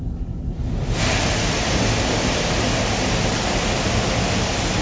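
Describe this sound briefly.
High-pressure water jets of a touchless car wash spraying over a cargo van, heard from inside the van as a steady rushing hiss.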